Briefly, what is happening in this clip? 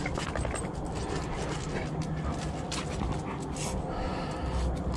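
A dog close by, wanting to play.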